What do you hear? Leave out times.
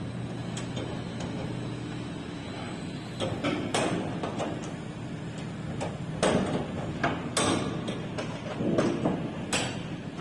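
Metal clanks and knocks from a steel shipping container's door handles and locking bars being worked as its doors are opened.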